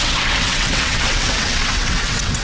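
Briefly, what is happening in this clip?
Wind buffeting the microphone: a steady rumbling hiss.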